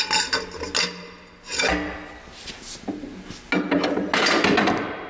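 Metal clanks and scraping from the breech of the Moffatt 12-pounder breechloading cannon as a cartridge case is pushed into the chamber and the breech is closed with its hand lever. There are several sharp clicks at first, a ringing clank a little over one and a half seconds in, then a longer run of scraping and clatter near the end.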